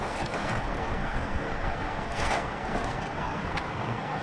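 Small plastic nursery pots of petunias being handled and set back into a plastic flat tray, with a few brief rustles and crinkles, the clearest about two and a half seconds in. A steady outdoor traffic hum runs underneath.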